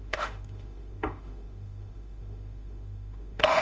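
A spoon clicking lightly against a pan and tray as chicken filling is spooned into mushroom caps: two short clicks in the first half, then a brief louder scrape near the end.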